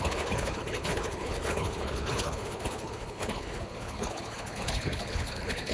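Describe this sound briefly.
John Deere unstyled B tractor's two-cylinder engine idling steadily.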